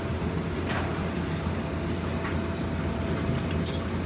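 Steady low hum of a busy restaurant kitchen, with a few sharp knocks and clicks of utensils and cookware about one, two and a half, and four seconds in.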